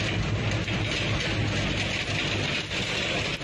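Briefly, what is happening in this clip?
Excavator running, a low diesel hum under a steady metallic clatter with scattered clanks.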